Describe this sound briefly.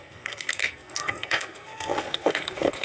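Thin disposable examination gloves rustling and snapping as a glove is pulled onto the hand and worked over the fingers.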